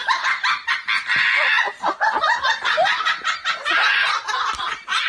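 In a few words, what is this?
laughter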